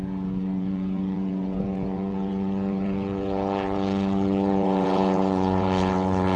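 Lake LA-4-180 amphibian's 180 hp Lycoming four-cylinder engine and pusher propeller at takeoff power, a steady low propeller drone with many overtones as the plane lifts off and climbs. It grows steadily louder as the plane comes closer.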